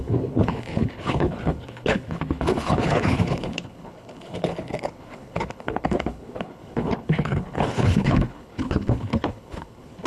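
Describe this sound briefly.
Funko Pop cardboard box being pulled apart by hand: glued seams tearing with a buzzy rip, and the cardboard panels scraping and rustling.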